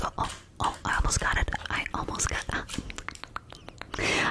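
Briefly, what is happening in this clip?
Close-miked whispering and mouth sounds, broken by many sharp, irregular clicks.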